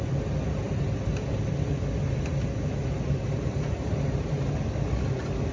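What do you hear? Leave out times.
Steady low rumble of an airliner's jet engines and rushing air, heard inside the passenger cabin during the climb after takeoff.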